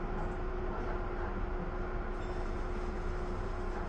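Tokyu Den-en-toshi Line commuter train running along the track, heard from inside the car: a steady rumble of wheels on rails with a steady hum at one pitch. A faint higher sound joins about two and a half seconds in.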